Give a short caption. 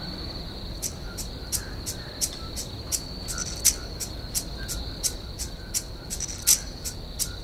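Crickets trilling steadily at a high pitch, with scattered fainter chirps beneath.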